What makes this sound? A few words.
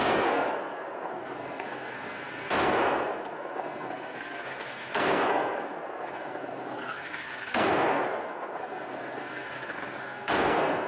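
pistol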